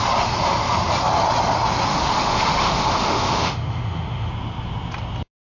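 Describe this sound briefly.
A garden hose spray nozzle jets water onto an ATV's wheel and tire as a steady hiss and splash.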